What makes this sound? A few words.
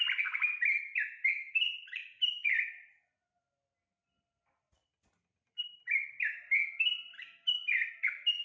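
bulbul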